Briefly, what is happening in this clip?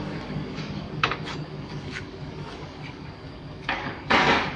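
Large ceramic floor tiles being handled.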